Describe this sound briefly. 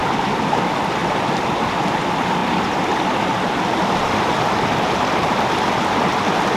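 Shallow rocky stream rushing and splashing steadily over boulders.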